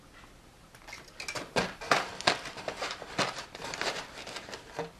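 Handling noise from plastic model-kit parts: an irregular string of small clicks, taps and rustles that starts about a second in.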